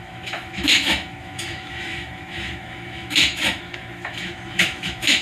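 Typewriter keys being struck slowly and unevenly: about ten sharp clacks with pauses between them, the loudest about half a second in and about three seconds in.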